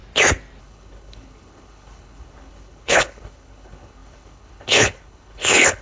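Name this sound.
cat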